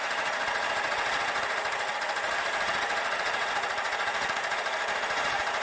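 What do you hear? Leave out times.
Milling machine with an end mill cutting the metal hub of a wagon wheel, a loud, steady metal-cutting noise as the cutter is walked around to enlarge the centre bore.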